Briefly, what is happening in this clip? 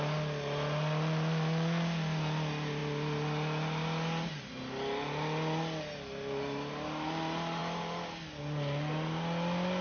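Jeep Wrangler TJ's engine revving hard under load through deep mud.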